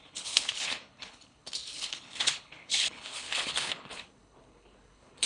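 Paper pages of a thick book being turned and handled, rustling in four bursts, the loudest near the end.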